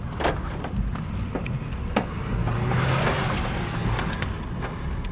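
Strong wind rumbling on the microphone, with scattered sharp ticks of impacts throughout. About three seconds in, a vehicle's rushing noise and low hum swell, then fade after about a second.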